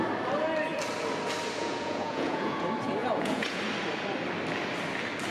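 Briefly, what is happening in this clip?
Inline hockey play in a large echoing hall: irregular sharp clacks and knocks of sticks hitting the puck and the rink boards, over the rolling of skate wheels on the wooden floor and distant shouts of players and spectators.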